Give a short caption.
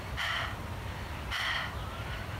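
Panting breathwork with the tongue out, like a dog.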